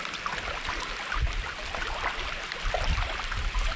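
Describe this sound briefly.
Light rain starting to fall: scattered raindrops ticking over a faint hiss.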